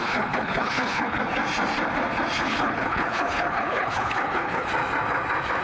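Steam locomotive working under steam, its exhaust chuffing in a steady, even rhythm of about four beats a second.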